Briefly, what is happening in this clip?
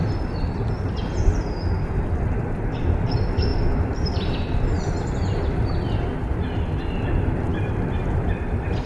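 Steady rush of falling water, with songbirds chirping and trilling in short, high phrases over it throughout.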